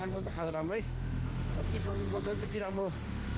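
A motor vehicle driving past on the road: a steady low engine hum with tyre and road noise, fullest about two to three seconds in.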